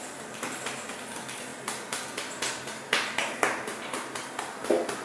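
A hand patting a cat's rump: a run of soft, irregular taps, about two a second, with a few louder ones past the middle.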